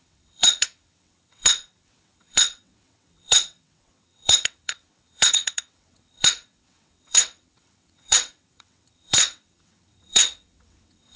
metal hammer clink
Metal hammer striking metal bar making a harsh clinking sound
clink, metallic